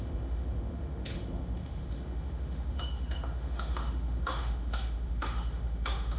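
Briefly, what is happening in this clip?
A spoon clicking and clinking against a dish again and again at an uneven pace.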